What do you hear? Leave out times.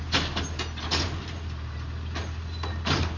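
Autocar ACX side-loader garbage truck's engine running steadily.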